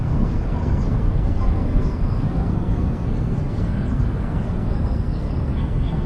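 Outdoor ambience: many small birds chirping in quick high calls, with a run of three chirps near the end, over a steady low rumble of background noise.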